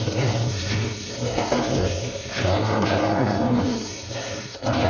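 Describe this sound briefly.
Kitchen tap running hard into a stainless-steel sink, splashing as a red plastic container is rinsed under the stream.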